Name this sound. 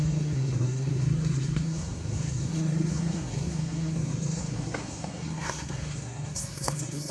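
vehicle engine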